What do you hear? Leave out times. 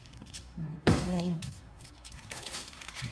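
A rolling pin rolled back and forth over greaseproof paper on a stainless steel worktop, flattening butter. Irregular knocks as the pin is pressed and set down, with paper crinkling.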